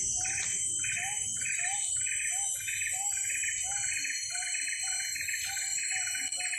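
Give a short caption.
Siamang calling.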